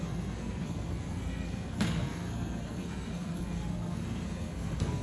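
Steady low rumble of a large indoor hall, with a sharp smack of a volleyball being struck by hand about two seconds in and a fainter one near the end.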